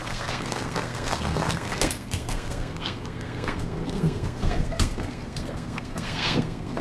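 Dogs' claws clicking and tapping on a hard vinyl floor as several dogs shuffle about, in irregular scattered ticks.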